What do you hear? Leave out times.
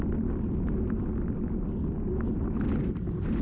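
Mountain bike descending a rough trail: steady, loud low wind rumble on the camera microphone with tyre noise and the rattle of the bike over the ground.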